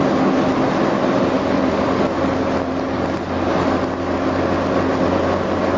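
Cabin sound of a London Transport RF-class AEC Regal IV single-deck bus under way: its underfloor diesel engine drones steadily with road noise, and a deeper hum grows stronger about halfway through.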